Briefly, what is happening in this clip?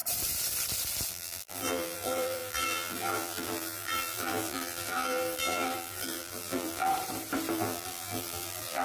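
Onion, whole spices and garlic frying in hot oil in an aluminium pot.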